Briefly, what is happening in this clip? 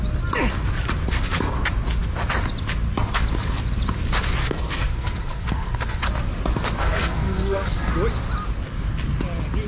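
Tennis rally on a clay court.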